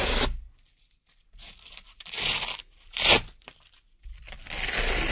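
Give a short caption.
Velcro strips and discs being peeled off a backing one at a time.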